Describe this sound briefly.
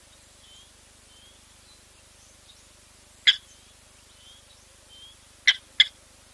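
Blacksmith lapwing giving its sharp metallic 'tink' call: a single clink.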